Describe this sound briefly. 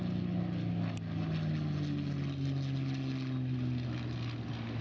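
Spitfire Mk XVI's Merlin 266 V12 piston engine in a flyby, its drone dropping steadily in pitch as the aircraft passes.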